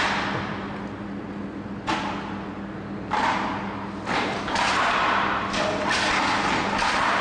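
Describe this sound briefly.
Wooden handloom with a twin-cloth sley being worked by hand: the picking handle throws two shuttles at once and the sley beats up the weft, making repeated knocks and clacks.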